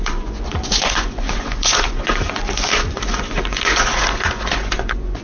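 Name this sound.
paper bag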